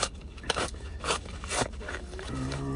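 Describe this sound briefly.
A padded paper mailer being torn open and handled, its paper crackling and rustling in irregular snaps and tears.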